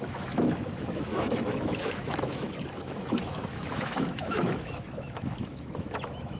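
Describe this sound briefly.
Water splashing and sloshing as a swimmer hauls himself back aboard a capsized, swamped plywood sailing skiff, in uneven surges.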